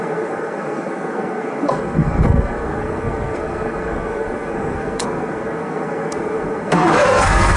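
A 1984 Ford LTD Crown Victoria's V8 engine running steadily with an even hum. A few low thumps come about one and a half seconds in, and a loud rushing burst lasts about a second and a half near the end.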